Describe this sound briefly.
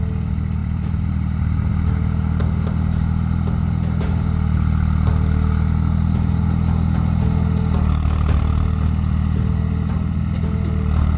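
Tractor diesel engine running steadily under load while it pulls a small round baler through paddy straw, with the baler's mechanism clattering.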